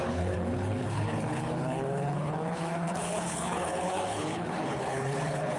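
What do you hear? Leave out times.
Several race cars' engines running hard together as a pack goes round the circuit, their overlapping pitches rising and falling as the drivers accelerate and lift.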